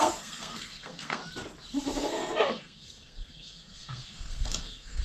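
Livestock bleating off-screen: two calls, the second longer and lower. Footsteps crunch on a gravel floor near the end.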